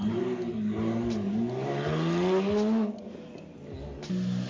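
Porsche engines revving as cars pull away. One engine note wavers, then climbs steadily for about a second and a half before falling away about three seconds in. Another engine comes in loud near the end.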